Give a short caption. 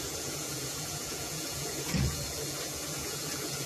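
Chicken simmering in its own juices in a non-stick wok, a steady bubbling hiss.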